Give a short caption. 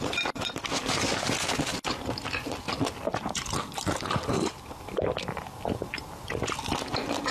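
Close-miked ASMR eating sounds: chewing and crunching bites of a crispy, chili-coated fried chicken drumstick, a steady stream of small crackles and clicks.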